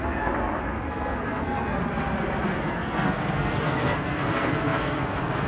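Boeing 787 Dreamliner's twin jet engines at takeoff power as it climbs low overhead: a loud, steady rumble and rush, with faint whining tones falling in pitch as it passes.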